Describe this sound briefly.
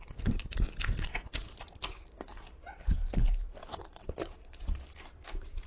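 Border collie eating raw meat from a plate: an irregular run of chewing clicks and mouth smacks.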